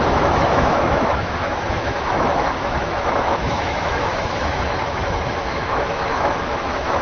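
Wind buffeting the microphone: a steady, uneven rushing rumble.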